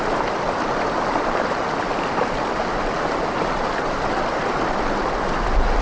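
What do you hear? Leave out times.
Eel River running fast over a gravel bar and shallow riffles: a steady rushing of water.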